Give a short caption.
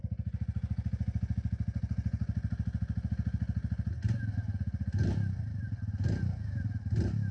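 TVS Radeon's 110cc single-cylinder four-stroke engine heard at the exhaust silencer. It idles steadily.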